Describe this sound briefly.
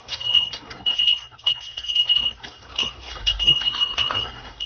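Metal tags on a dog's collar jingling in short, irregular bursts as the dog moves about.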